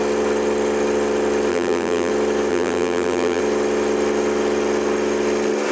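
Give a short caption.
CNC milling machine with an end mill cutting a metal block held in a vise: a loud, steady whine of several even tones over a low hum, unchanged through the cut.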